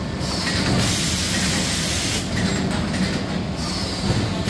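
Box-making machinery running steadily with a low rumble, and a hiss of air that cuts in and out every two seconds or so.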